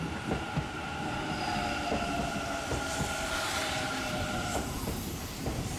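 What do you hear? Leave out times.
Hanshin 1000 series electric train's Mitsubishi IGBT-VVVF inverter and traction motors whining as the train changes speed along a platform.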